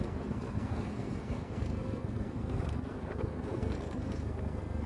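Auto-rickshaw engine running steadily on the move, with wind and road noise from the ride.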